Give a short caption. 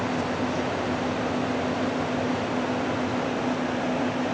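EF65 electric locomotive moving slowly along a station platform at the head of a train of 14-series coaches, with a steady electric hum.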